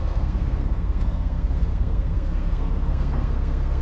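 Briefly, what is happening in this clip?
The 1997 Albin 34 trawler's inboard engine running steadily underway, a constant low drone.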